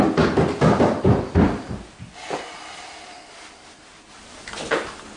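Footsteps and door knocks in a small room: a quick run of thuds for about two seconds, then quieter, with one short sound near the end.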